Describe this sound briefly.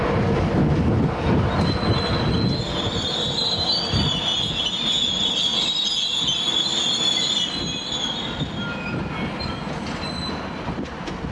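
East Coast InterCity 225 electric train running over the pointwork, its wheels rumbling on the rails.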